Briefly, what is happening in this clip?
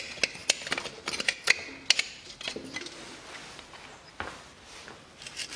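A hand tool scraping and scrubbing caked dirt off the front differential housing around the drain plug. First come sharp scrapes and clicks.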